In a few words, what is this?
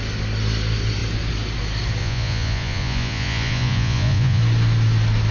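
vehicle engine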